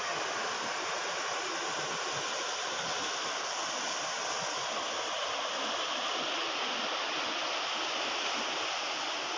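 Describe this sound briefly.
Fast, shallow river rushing over rocks: a steady roar of running water.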